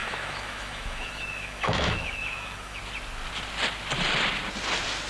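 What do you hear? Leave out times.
Outdoor ambience of short bird calls and a few sharp clicks.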